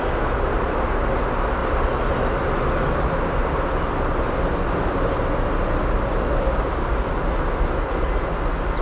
ratingen/ düsseldorf, wald nahe flughafen
flugzeugüberflug im wald hinter flugfeld, nachmittags
soundmap nrw:
social ambiences/ listen to the people - in & outdoor nearfield recordings